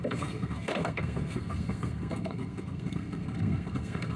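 A small engine idling steadily with a low hum, with a brief sharp noise about a second in, the loudest moment, and another near the end.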